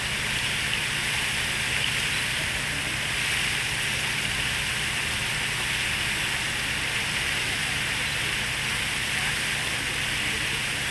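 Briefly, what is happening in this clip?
Steady rushing splash of a large fountain's water jet falling back into its basin.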